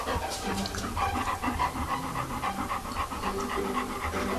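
Golden retriever panting with quick, even breaths.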